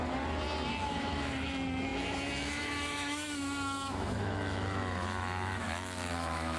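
Engines of several dirt-track racing buggies running hard at once, their pitches rising and falling as they accelerate and shift through gears, with one dropping sharply about three and a half seconds in.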